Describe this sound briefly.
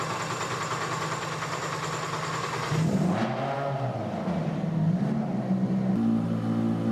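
M-Sport Ford Fiesta Rally2 rally car engine just after starting.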